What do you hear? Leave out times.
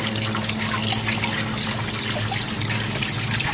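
Water falling into a garden fish pond, trickling and splashing steadily, with a steady low hum underneath.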